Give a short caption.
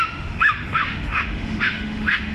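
Small Pomeranian-type dogs yapping in short, high-pitched barks, in bursts.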